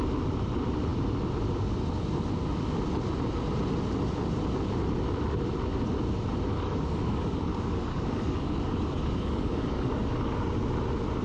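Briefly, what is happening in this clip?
A vehicle running at speed, with steady, unbroken road and wind noise and no sharp changes.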